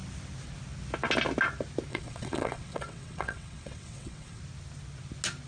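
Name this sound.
potatoes on plate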